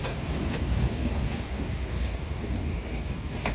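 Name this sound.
train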